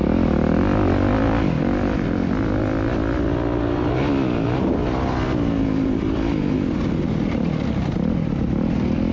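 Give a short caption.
Motocross bikes racing, several engines revving up and down over one another, loud and without a break.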